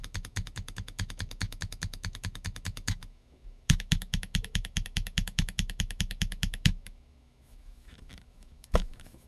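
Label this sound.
mechanical keyboard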